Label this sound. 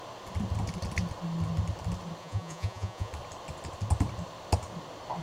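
computer keyboard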